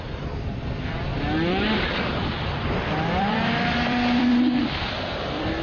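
Tuned small two-stroke racing scooter engine heard onboard under acceleration, with wind rushing over the microphone. Its pitch climbs in two long rises, the second held high, then drops about four and a half seconds in.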